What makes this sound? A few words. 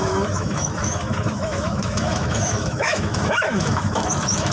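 dog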